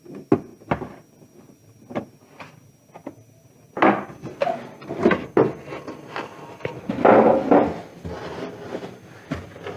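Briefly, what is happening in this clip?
Hard plastic clicks, knocks and scraping as the Polytron PLD 24D123 LCD TV's screws are undone, the set is turned face down on a wooden bench and its plastic back housing is pried loose and lifted off.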